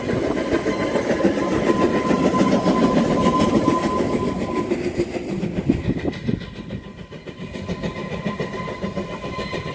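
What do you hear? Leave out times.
Beyer Garratt narrow-gauge steam locomotive running, heard on the footplate: a steady mechanical din with the clatter of wheels on the rails.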